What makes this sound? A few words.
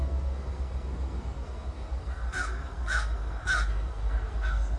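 crow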